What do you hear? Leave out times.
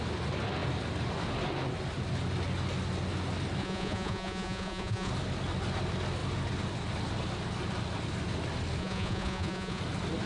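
Trawler's inboard diesel engine idling steadily under a constant hiss.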